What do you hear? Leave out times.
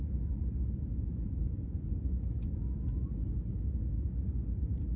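Steady low rumble of airliner cabin noise on approach: engine and airflow noise heard from inside the cabin at a window seat, with a few faint ticks over it.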